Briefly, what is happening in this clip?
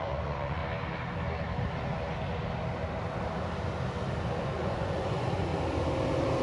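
Twin turboprop engines and propellers of an Amagi Airlines ATR 42-600 running as the aircraft moves along the runway.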